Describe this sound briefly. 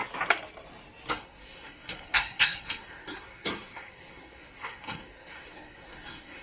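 Steel compression-mold blocks and hand tools clinking and knocking against each other and the press bench as a rubber mold is handled and set under a hand-operated screw press.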